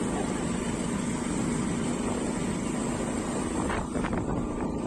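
Motorcycle riding along a road, its engine running steadily under a constant rush of wind over the microphone.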